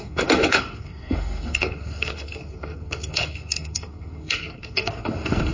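Scattered sharp metal clicks and taps of hand tools on the rocker arms, with a quick loud cluster about half a second in, during a valve lash adjustment on a solid-roller cam engine.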